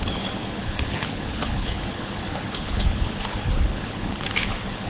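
The stiff outer bracts of a banana blossom being peeled off by hand, with a few light crackles and clicks, over a steady low kitchen hum.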